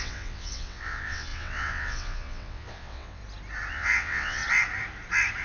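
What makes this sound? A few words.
crow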